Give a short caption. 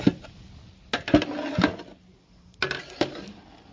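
A long metal spoon stirring thick soya-chunk chilli in a large aluminium pot: scraping through the chunks, with several sharp clinks of metal on the pot's side.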